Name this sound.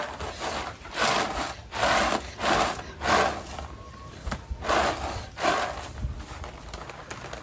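grain tray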